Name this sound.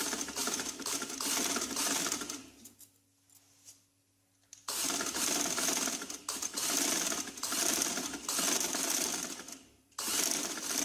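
sewing machine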